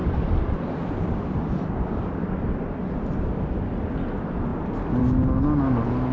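Steady rushing of the fast-flowing Indus river close by. Near the end a man's low voice is held for about two seconds.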